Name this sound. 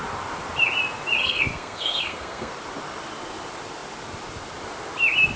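bird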